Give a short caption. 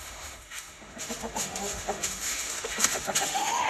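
Chickens clucking.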